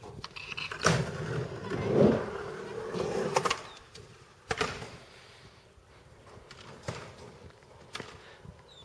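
Skateboard on concrete: a sharp clack about a second in, then wheels rolling for a couple of seconds with more clacks, another hard hit about four and a half seconds in, and fainter knocks later.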